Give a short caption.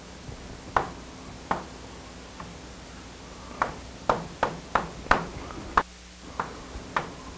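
Chalk tapping on a blackboard while writing and drawing.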